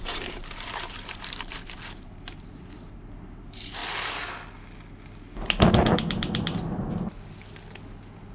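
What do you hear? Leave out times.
Water running into a large stockpot packed with chicken, napa cabbage and kombu.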